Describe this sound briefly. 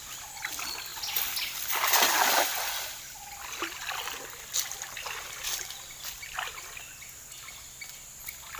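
Splashing and trickling of shallow river water around a wading person throwing a cast net.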